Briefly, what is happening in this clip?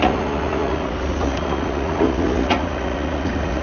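Wheeled excavator's diesel engine running steadily under work, with a few short knocks and scrapes from the bucket pushing soil.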